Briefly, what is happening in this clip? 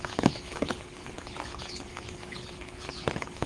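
Rain dripping from the eaves of a thatched roof, single drops landing at irregular intervals, some much louder than others. A bird chirps faintly from the trees behind.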